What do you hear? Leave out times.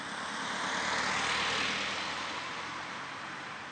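A road vehicle passing by.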